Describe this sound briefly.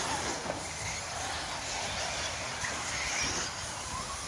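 Radio-controlled truggies racing on a dirt track: several motors whining, rising and falling in pitch as the cars accelerate and brake, over a steady hiss of tyres on dirt, with a few sharp knocks from landings or impacts.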